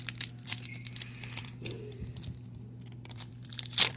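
Foil wrapper of a 1996 Pinnacle baseball card pack crinkling as it is handled and torn open, in scattered crackles, loudest about four seconds in.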